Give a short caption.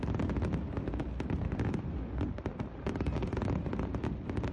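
Fireworks display.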